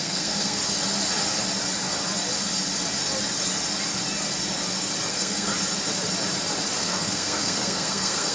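Steam hissing steadily from an Ivatt Class 2MT tank locomotive, 41241, enveloped in its own steam, with no exhaust beats.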